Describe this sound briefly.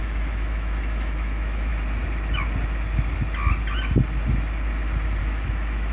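Komatsu PC200 hydraulic excavator's diesel engine running steadily as it digs soil.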